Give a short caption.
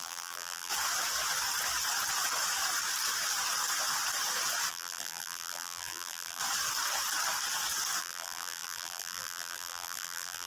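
Steady rain falling on the leaves of a large tree and the plants around it: a dense, even hiss that holds without a break.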